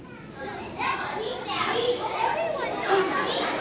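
Many young children chattering at once, the hubbub swelling about a second in.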